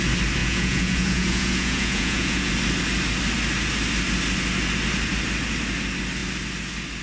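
Brush-handle making machine running with a steady mechanical drone and hum, fading gradually toward the end.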